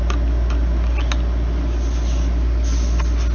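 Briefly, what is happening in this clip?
A steady low hum throughout, with faint rubbing and a few light clicks from a cardboard card and plastic blister pack being handled.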